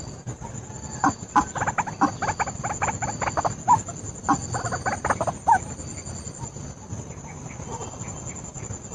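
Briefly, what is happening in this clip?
White-breasted waterhen (ruak-ruak) calls, a recording used as a trapping lure.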